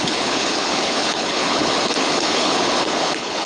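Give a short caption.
Magellanic woodpecker pecking into a tree trunk.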